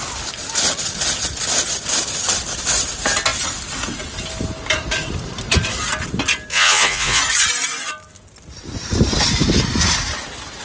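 Aluminium foil crinkling and rustling as it is pressed down over a large metal pan, with scattered clicks and knocks of handling.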